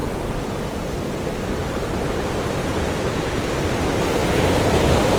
sound of the waves
Zoom H6 + Rode NT4
Taitung County, Taiwan, 29 October